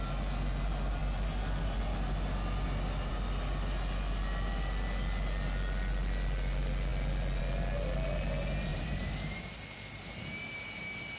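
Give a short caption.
Jet engine of a jet-powered Kenworth semi truck spooling up.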